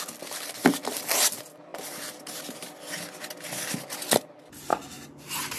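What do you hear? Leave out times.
Brown packing tape being peeled and torn off a styrofoam box, with the foam rubbing and scraping as the box is handled and worked open, in irregular bursts.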